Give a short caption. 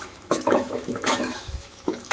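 A spoon stirring thick spinach purée into corn masala in a non-stick kadhai: irregular wet scrapes, with knocks of the spoon against the pan.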